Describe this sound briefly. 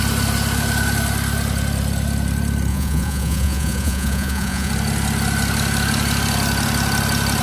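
BMW 335i's turbocharged inline-six engine idling steadily.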